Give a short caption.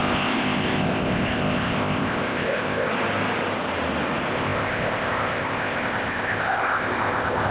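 Road traffic on a busy street: cars and other vehicles running and passing, with engine notes rising and falling as they pull away.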